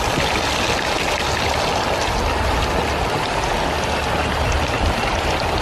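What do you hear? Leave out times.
Breaded chicken leg pieces deep-frying in a pan of hot oil: a steady sizzle with scattered small crackles and pops.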